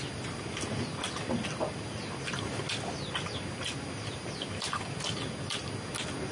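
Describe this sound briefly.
Close-up mouth sounds of eating watery fermented rice (panta bhat) and potato bhujia by hand.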